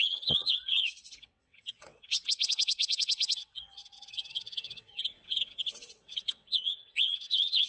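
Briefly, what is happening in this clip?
Silver-eared mesia singing.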